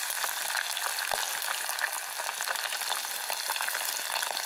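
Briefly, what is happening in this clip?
Flour-coated chicken frying in hot oil.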